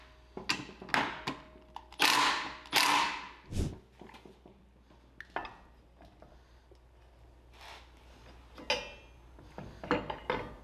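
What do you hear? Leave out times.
Cordless 12-volt Milwaukee right-angle power tool running in short bursts, driving the case bolts of a reassembled aluminium Polaris transmission, with clinks and knocks of tools and metal parts. Later come longer bursts of power-tool work over a steady low hum.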